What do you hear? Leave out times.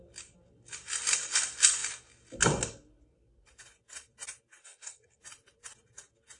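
A 3x3 speed cube being turned fast: rapid plastic clicking and clacking in bursts with short pauses between them.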